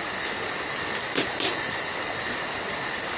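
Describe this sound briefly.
Steady background hiss with a constant high-pitched whine, broken by irregular sharp clicks and pops, loudest in small clusters.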